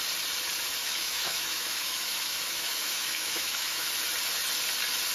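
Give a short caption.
Flour-dredged chicken pieces frying in hot oil: a steady sizzle with a few small pops scattered through it.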